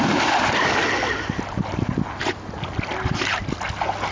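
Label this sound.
dog splashing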